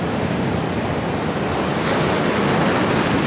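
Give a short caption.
Waves breaking on the shore.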